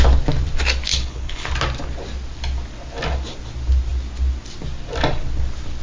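Ice cream carton being handled and opened: an irregular run of short crackles and clicks, with dull thumps of handling underneath.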